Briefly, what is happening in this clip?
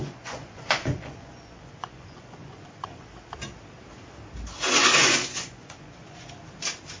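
Workbench handling sounds: light clicks and taps of fingers on the lagging and metal of a small model steam traction engine.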